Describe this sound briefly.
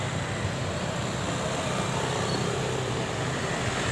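Street traffic: cars and motor scooters passing along the road.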